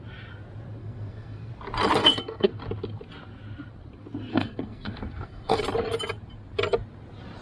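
Clattering and clinking in four short bursts over a low steady hum, the loudest about one and a half seconds in.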